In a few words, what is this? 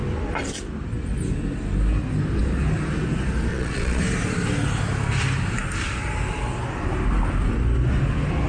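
road traffic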